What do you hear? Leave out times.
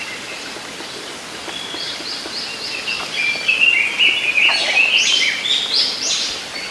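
Small birds singing in three bursts of quick, high chattering notes.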